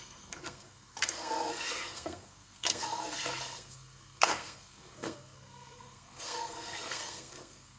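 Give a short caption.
Metal spatula scraping and stirring dry roasted semolina with freshly added sugar in a metal pan, in irregular gritty strokes. The spatula clacks sharply against the pan a few times.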